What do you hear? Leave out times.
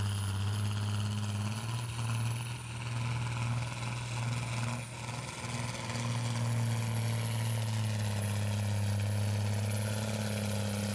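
Ford 8700 tractor's diesel engine pulling a sled under heavy load, running steadily with a high whine above it.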